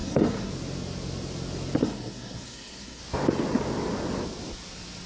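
A basketball hitting a hard surface three times, about a second and a half apart, each a sharp thump with a short ring.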